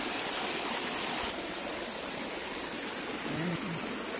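River water running steadily, a constant rushing hiss that drops suddenly in level at the start and again about one and a half seconds in.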